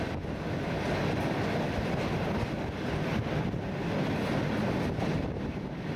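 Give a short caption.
ER9T electric multiple unit running at speed: a steady rumble of wheels on the track, with occasional clacks over rail joints.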